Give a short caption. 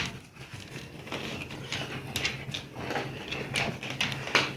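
A cat playing on a hardwood floor: a few scattered taps and scuffs from its paws and the toy, over a low steady hum.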